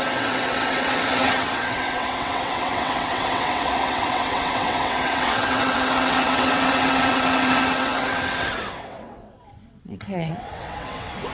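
Hair dryer blowing steadily on a wet watercolour wash to dry the paint. It is switched off about eight and a half seconds in, and its whine falls away.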